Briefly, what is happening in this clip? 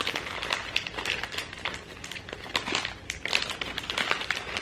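Small plastic snack pouches of Goldfish crackers crinkling as they are handled, in several spells of crackle with a few sharp clicks.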